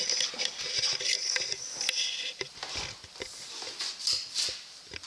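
A small audience clapping, the irregular claps thinning out and dying away near the end.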